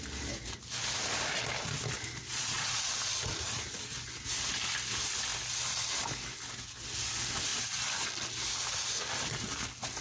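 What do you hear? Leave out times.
Soapy sponge being squeezed and worked by hand: irregular wet crackles and clicks of the suds.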